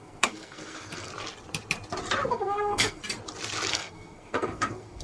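A metal ladle and a wire strainer clink and scrape against a large aluminium pot, with the slosh of liquid being scooped out of the rice. About two seconds in comes a short, wavering, high-pitched cry.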